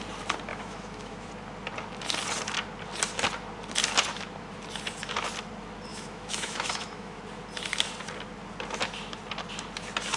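Dry-erase marker writing on a whiteboard: a string of short scratchy strokes, some drawn out for half a second or so, coming irregularly as the letters and symbols are formed.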